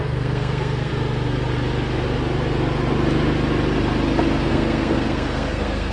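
Small utility-vehicle engine of a John Deere Gator running steadily. It gets louder in the middle and dies away near the end.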